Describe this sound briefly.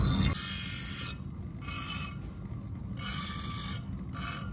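Bench grinder's abrasive wheel grinding a leaf-spring steel knife blade, a harsh grinding hiss.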